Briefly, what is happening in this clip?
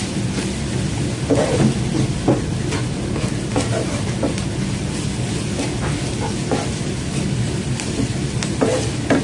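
Wooden spatula stirring onions and spice powders frying in oil in a nonstick pan: a steady sizzle with scattered knocks and scrapes of the spatula against the pan.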